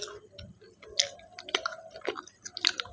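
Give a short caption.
Close-miked chewing of a samosa, with wet mouth clicks and smacks coming irregularly, about five sharp ones.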